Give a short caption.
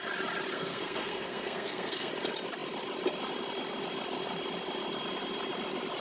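Steady motor hum from workshop machinery, with scattered clicks and knocks of a car tyre being levered onto an alloy rim on a Coats tyre changer.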